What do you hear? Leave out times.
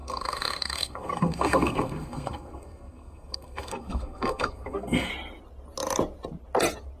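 Plastic cable tie being threaded and pulled through its ratchet head on a plastic bottle, giving irregular clicks and plastic handling noise.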